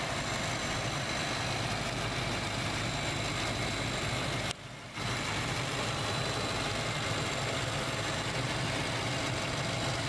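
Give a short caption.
Car engine idling steadily, heard close up in the open engine bay.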